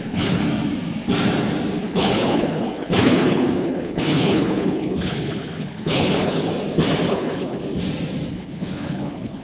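Loud thumps repeating roughly once a second, each with a short trailing ring, over a steady background din.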